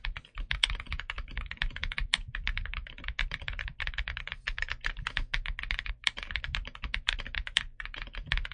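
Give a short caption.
Continuous fast typing on an Akko MOD007V3 mechanical keyboard with an FR4 plate, Akko Creamy Purple Pro linear switches and JDA-profile PBT keycaps: a dense, steady stream of keystroke clacks.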